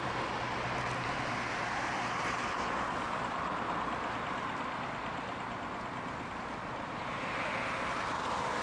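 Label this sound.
vehicle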